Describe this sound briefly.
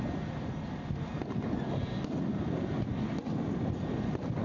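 Aerial firework shells bursting in a rapid, continuous barrage.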